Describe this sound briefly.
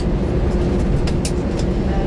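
Steady cabin rumble of a jet airliner taxiing on the ground after landing, with a steady hum, heard from inside the passenger cabin. Faint passenger chatter is mixed in.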